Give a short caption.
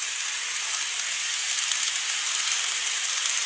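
E351 series model train running on a plastic viaduct track: a steady, dense rattle and clicking of the wheels on the rails.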